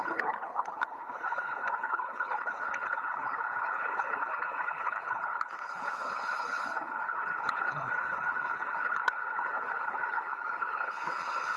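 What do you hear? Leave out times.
Underwater sound on a scuba dive.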